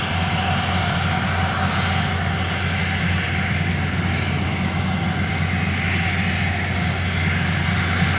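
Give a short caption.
A small motor running with a steady, unchanging hum under wind rush, from something moving steadily along.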